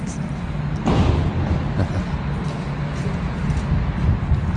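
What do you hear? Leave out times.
Electric train pulling away: a whine of several tones that climbs in pitch, holds.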